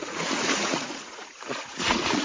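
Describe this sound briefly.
Water splashing and sloshing as a large hooked fish struggles at the surface.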